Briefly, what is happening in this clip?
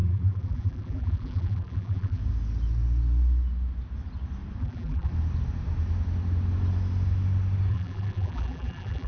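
Siemens Desiro RUS "Lastochka" electric multiple unit (two coupled ES1 sets) approaching along the track.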